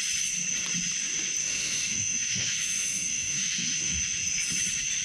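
Night insects chorusing: a steady high, shrill buzz, with fainter high pulses coming and going every second or two.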